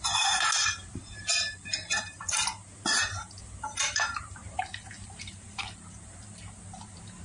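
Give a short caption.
A steel ladle scraping thick masala tadka out of a pan into a pressure cooker of chickpeas in water.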